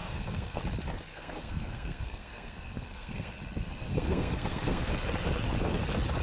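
Mountain bike riding fast over a rough dirt trail: a steady tyre rumble with rattling knocks from the bike, getting louder about four seconds in.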